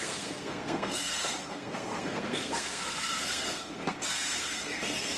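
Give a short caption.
Steam-hauled heritage train pulling out of a station and running through woods, heard from a carriage window.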